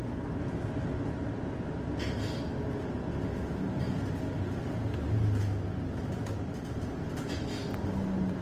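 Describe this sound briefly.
Cabin noise inside a moving city bus: engine and road rumble as it pulls away and drives on.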